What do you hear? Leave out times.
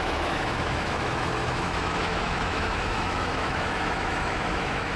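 City-street traffic with buses passing on a wet road: a steady wash of tyre and engine noise.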